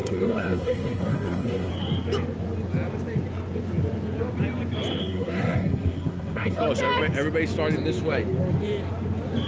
A young rugby team doing a four cone exercise of Karaoke, Backpedal, Shuffle, and Sprint.